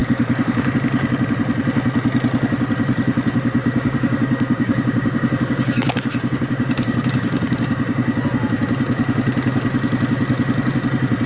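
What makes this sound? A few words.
engine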